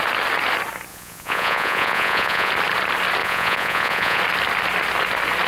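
Studio audience applauding, a dense patter of claps that drops out briefly about half a second in and then resumes.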